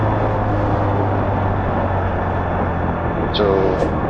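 Rusi Mojo 110cc mini bike's engine running steadily while riding, a low steady hum under a wash of wind rushing over the camera's microphone.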